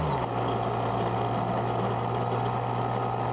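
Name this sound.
model airplane motor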